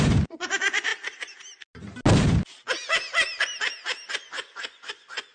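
Laughter, a long run of quick ha-ha bursts, broken by two sudden loud noise bursts about one second and two seconds in.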